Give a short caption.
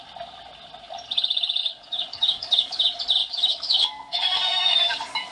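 Seiko Pyxis NR445W alarm clock playing its nature-sound alarms through its small speaker.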